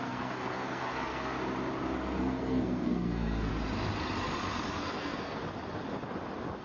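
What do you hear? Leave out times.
CrossCountry Class 170 Turbostar diesel multiple unit pulling out along the platform.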